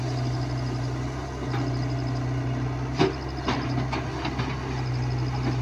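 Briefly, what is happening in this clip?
Komatsu PC75UU mini excavator's diesel engine running steadily under load, with irregular clicks and clatter of gravel as the bucket spreads and levels crushed stone.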